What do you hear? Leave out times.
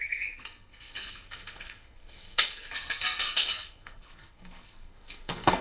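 Loose steel bicycle spokes clinking and rattling against each other as they are handled.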